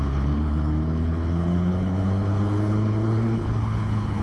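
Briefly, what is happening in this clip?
2013 Yamaha R6's inline-four engine pulling the bike along at low speed, its pitch climbing steadily several times as it accelerates, each climb ending in a sudden drop.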